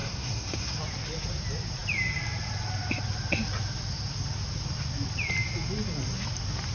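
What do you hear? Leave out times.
Steady, high-pitched insect chorus.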